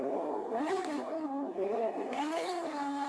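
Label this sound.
motorcycle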